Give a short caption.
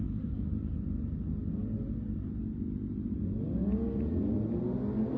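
Racing sport motorcycles on a start line.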